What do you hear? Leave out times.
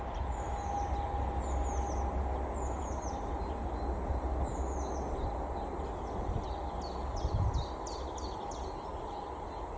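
Small birds chirping.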